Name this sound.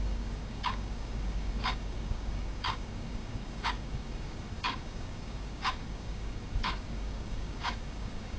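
clock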